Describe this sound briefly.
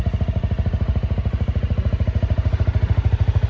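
Honda CRF250L Rally's single-cylinder four-stroke engine idling steadily, its level rising and falling a little over the stretch.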